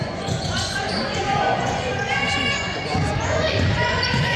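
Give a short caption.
A basketball bouncing on a hardwood gym floor during live play, with many voices of players and spectators calling and talking over one another, echoing in a large gym.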